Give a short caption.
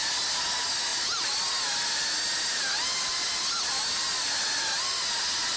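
Brushless motors and ducted propellers of a 3.5-inch cinewhoop FPV drone whining over a loud rushing hiss, heard close from the onboard camera.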